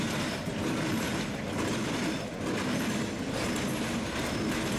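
Two old diesel switcher locomotives pass close at low speed with their engines running, followed by a string of autorack freight cars rolling by, their wheels clacking on the rails.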